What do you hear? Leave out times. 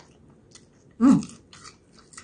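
Crisp crunching as raw jicama slices are bitten and chewed, in many short crackly bites.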